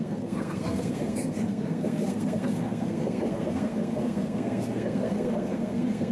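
Steady running noise of a moving passenger train heard from inside the carriage, with a few brief clicks and indistinct voices under it.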